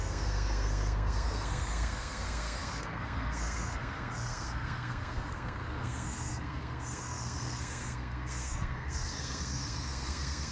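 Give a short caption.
Aerosol spray paint can hissing in repeated bursts, short and long, as paint is sprayed onto a wall, over a low traffic rumble.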